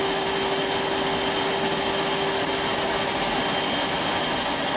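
RAETTS EXPL125-08 air-bearing high-speed blower running steadily at about 23,500 rpm, with its blow-off valve closed: a steady rush of air with a thin high whine. A lower tone under it fades out about four seconds in.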